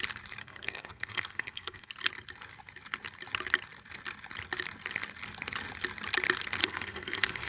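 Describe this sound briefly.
Rain pattering on the microphone.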